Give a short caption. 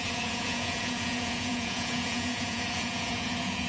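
Diesel-electric locomotive working mid-train in a long loaded iron ore train, its engine running steadily with a fast low pulse and a held drone of several tones, over the rumble of the ore cars rolling by.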